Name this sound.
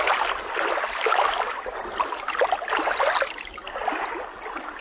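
waves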